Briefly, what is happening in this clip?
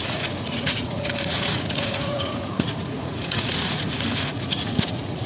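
Clumps of dry, gritty brown dirt crushed and crumbled by hand, with a continuous irregular crunching and crackling as the grains break apart and trickle down.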